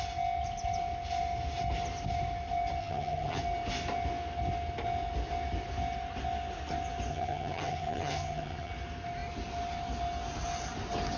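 JR E353 series electric train rolling slowly into a station, with a low rumble and a few sharp clicks and knocks from its wheels over rail joints. A level-crossing warning bell rings steadily throughout.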